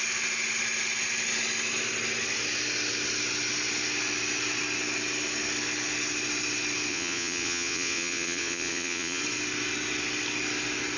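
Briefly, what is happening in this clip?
Napkin tissue paper making machine running steadily.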